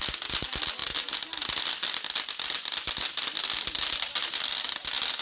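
Ground fountain firework spraying sparks, giving a dense, continuous crackle of small rapid pops over a steady high hiss.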